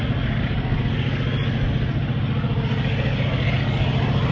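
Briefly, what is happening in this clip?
Diesel-electric locomotives, an Alco 900 class among them, hauling an empty iron-ore train on narrow-gauge track. A steady low engine drone grows gradually louder as the train approaches.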